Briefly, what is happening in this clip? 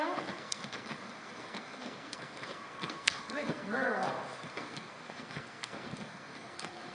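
Hoofbeats of a Percheron draft horse moving around an arena's dirt footing: faint, irregular knocks of hooves.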